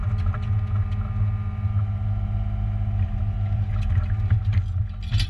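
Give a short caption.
New Holland excavator's diesel engine running steadily under working load.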